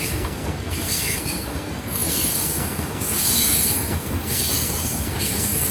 Train passing through Bluffton, IN 46714, USA
Indiana, USA